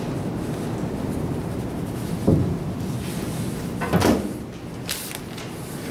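Electrical plug and cords being handled and pushed into an extension cord's socket: a sharp clunk about two seconds in and a double clatter a couple of seconds later, over a steady low hum.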